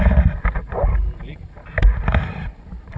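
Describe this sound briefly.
Close, uneven rustling of jackets and harness straps against the camera, broken by a few sharp knocks from handling.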